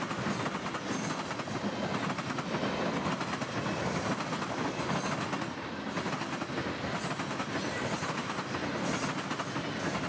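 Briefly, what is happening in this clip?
A freight train rolls past at speed.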